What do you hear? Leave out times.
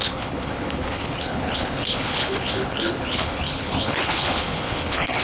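Green bamboo being split and stripped by hand into thin strips: sharp cracks and snaps as the fibres tear, with rustling as the strips are pulled free.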